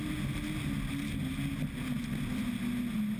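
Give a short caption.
Rallycross car engine heard from an onboard camera, running hard and loud at high revs, its pitch rising and falling again and again through gear changes and corners, over a steady wash of wind and road noise.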